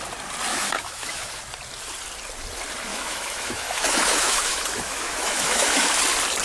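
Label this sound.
waves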